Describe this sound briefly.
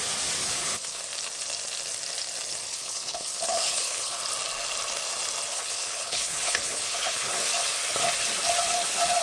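Chopped tomato and spices frying in ghee in a cast iron pan, sizzling steadily.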